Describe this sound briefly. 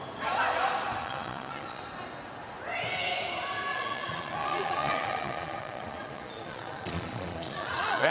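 Indoor volleyball play: the ball being struck, with players and spectators shouting and calling out at intervals.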